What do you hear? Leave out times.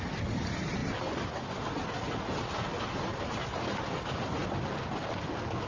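Heavy rain and hail driven by strong wind: a dense, steady hiss with gusts buffeting the microphone.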